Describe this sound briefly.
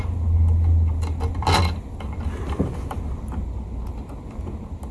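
Light scattered clicks of small metal nuts and bolts being handled and fitted by hand to a model locomotive rod's split bronze bearing.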